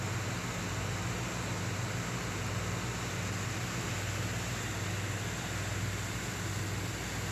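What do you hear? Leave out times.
A steady low engine or motor hum over a constant wash of noise, like rushing water or traffic.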